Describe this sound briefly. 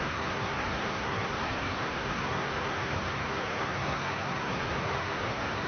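Steady rain falling on banana and mango leaves, heard from beneath a roof, an even hiss that holds at one level throughout.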